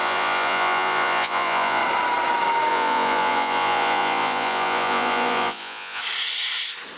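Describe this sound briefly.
Circa-1963 Powermatic Model 10 hollow-chisel mortiser, run off a phase converter, cutting a quarter-inch mortise in wood.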